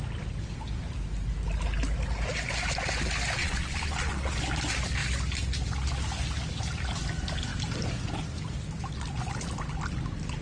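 Water splashing and trickling as a long-tailed macaque swims through shallow floodwater and hauls itself out onto a sapling, dripping; the splashes are busiest a few seconds in, over a steady low rumble.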